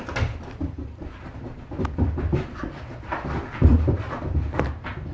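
A Boykin Spaniel moving about on carpet: soft, irregular paw thumps and rustles with some panting. The loudest thump comes about three and a half seconds in.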